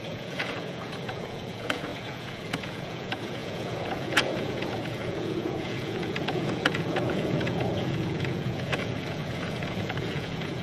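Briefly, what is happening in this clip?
A drain inspection camera's push cable being fed through a drain pipe: irregular sharp clicks and knocks over a steady rushing noise.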